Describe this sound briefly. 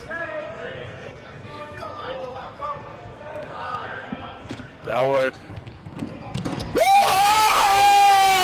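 Players shouting on a gym court during a dodgeball game, with dodgeballs bouncing on the hardwood floor.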